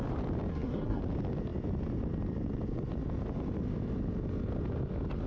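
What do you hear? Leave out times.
Bajaj Pulsar RS 200's single-cylinder engine, fitted with an imitation Akrapovic exhaust, accelerating hard under throttle.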